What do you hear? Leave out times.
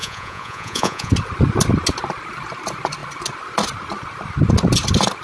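Plastic parts of a toy scale-model car being handled and pressed together: scattered small clicks and knocks.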